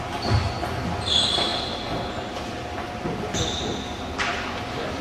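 Sneakers squeaking sharply several times on a gym floor as table tennis players move at the end of a rally, with soft footfalls and a brief rustle.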